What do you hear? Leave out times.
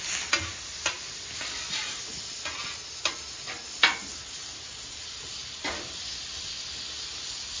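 Butter and oil sizzling on a hot flat-top griddle.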